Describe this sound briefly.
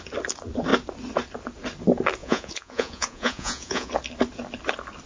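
Close-miked eating of cream cake topped with shine muscat grapes: crisp bites into the grapes, soft chewing and wet mouth clicks.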